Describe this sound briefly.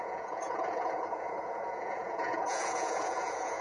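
Steady rattling mechanical sound from a 00 gauge model Class 37 diesel locomotive on a model railway layout.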